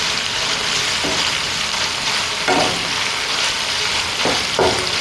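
Chicken mince sizzling in oil in a nonstick frying pan as it is stir-fried with spices, a spatula turning and scraping it, with a few short, louder strokes.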